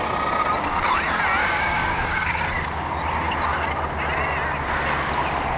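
Electric RC rock racer's motor whining, its pitch wavering up and down with the throttle. A sharp knock comes about a second in.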